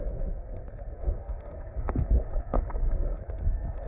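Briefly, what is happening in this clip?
Airsoft guns firing.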